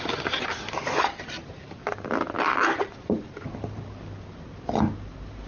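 Skincare packaging being handled: a cardboard box rustling and scraping, loudest about two and a half seconds in. A terracotta pot and its lid give two short, sharp knocks, the second about four and a half seconds in.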